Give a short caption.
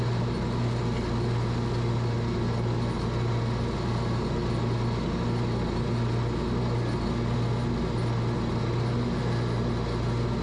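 Scag Tiger Cat zero-turn mower running steadily with its blades engaged, mowing grass and mulching leaves: an even, unbroken engine drone with a low hum.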